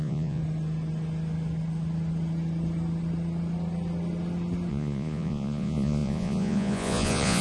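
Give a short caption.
Race car engine running hard on a circuit.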